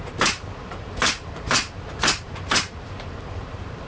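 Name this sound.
nail gun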